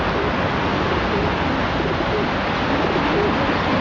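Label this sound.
pigeon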